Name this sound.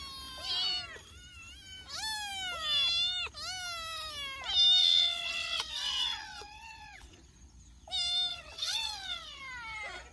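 kitten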